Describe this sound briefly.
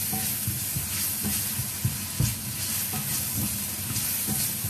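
Onion and ginger sizzling in hot oil in a frying pan, stirred with a spatula that knocks and scrapes against the pan at irregular intervals.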